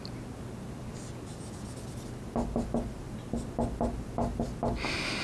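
Dry-erase marker writing on a whiteboard: after a quiet start, a quick run of short taps and strokes begins about two and a half seconds in, ending in one longer rubbing stroke.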